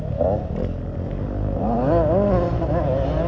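Motocross bike engines on the track, their pitch wavering up and down with the throttle over a steady low rumble.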